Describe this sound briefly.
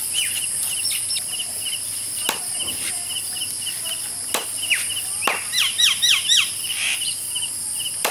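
Large curved knife chopping raw chicken on a wooden tree-stump block.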